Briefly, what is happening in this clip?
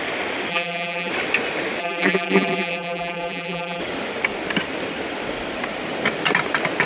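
Stainless camping cookware and a portable gas stove clinking and clicking as the pots are unpacked and handled and the stove's metal pot supports are folded out.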